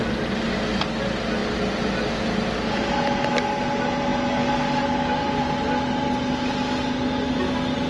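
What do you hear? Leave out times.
Car engine and road noise heard from inside the cabin while driving.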